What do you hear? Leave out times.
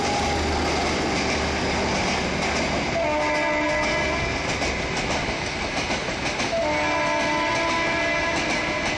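WAP-7 electric locomotive's air horn sounding in several long blasts as it runs through the station with the Rajdhani Express.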